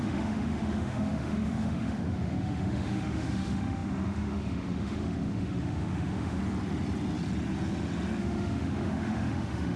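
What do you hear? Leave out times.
Several stock car engines running at race speed together on a dirt track: a loud, steady, layered engine drone that never lets up.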